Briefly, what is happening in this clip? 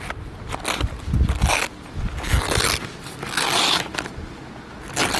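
Plastic film and paper wrapping crinkling and rustling in irregular bursts as it is peeled off a vending-machine hot dog tray in a cardboard box.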